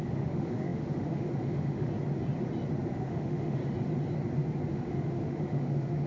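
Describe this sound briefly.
Steady cabin noise inside a Boeing 737-800 at cruise: a constant low drone of airflow and its CFM56 turbofan engines, with a faint, thin, steady whine above it.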